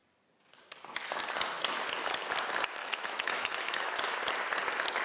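Concert audience applauding: the applause starts about half a second in out of near silence, swells within half a second, and then holds as dense, steady clapping.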